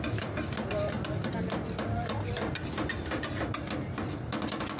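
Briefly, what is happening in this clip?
Rapid metallic clacking of two steel spatulas chopping rolled-ice-cream mix on a stainless-steel cold plate as it freezes.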